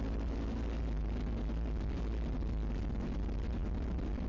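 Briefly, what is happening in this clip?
Motorcycle riding steadily along a gravel track: the engine runs at an even pace under loud, steady wind rumble on the microphone.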